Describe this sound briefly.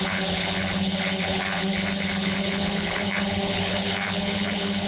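QX450 quadcopter's electric motors and propellers buzzing steadily, heard close up from its onboard camera as it climbs.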